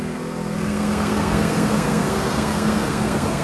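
A motor vehicle's engine running steadily nearby: an even low hum with a broad rush of noise over it.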